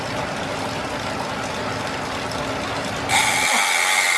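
Elite Direto direct-drive smart trainer running under steady pedalling at raised speed: a steady mechanical whir with a faint low hum. About three seconds in the sound changes suddenly to a brighter hiss with a steady high whine, and the low hum drops away.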